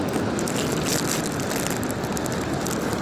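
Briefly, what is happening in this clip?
Beach ambience.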